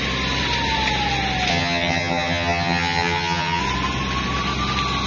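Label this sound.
siren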